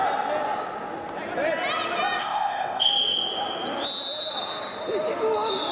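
Several voices calling out over one another in a large, echoing sports hall during a wrestling bout. A steady high tone starts about halfway through and steps up in pitch a second later.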